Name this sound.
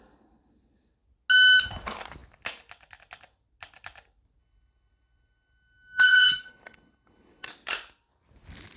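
shot timer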